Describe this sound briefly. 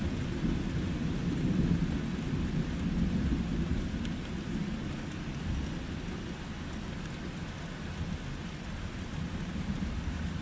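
Thunder rumbling in long rolls over steady rain.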